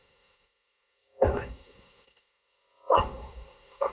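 A man gulping a drink from a mug: two separate swallows, one about one and a half seconds in and one near the end, with near silence between.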